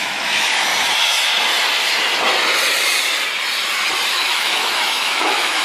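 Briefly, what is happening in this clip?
LMS Black 5 steam locomotive venting steam in a steady, loud hiss, dipping briefly now and then.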